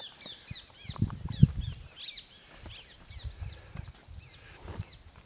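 Small birds chirping and singing, many quick rising and falling notes a second, over irregular low thumps and rumble from the ride, the loudest thump a little over a second in.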